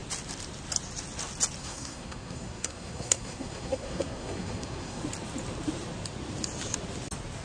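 A dozen or so faint, sharp clicks and ticks at irregular intervals over a quiet steady background.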